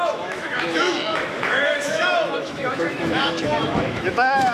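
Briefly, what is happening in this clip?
Several voices shouting and calling over one another in a gym during a wrestling bout.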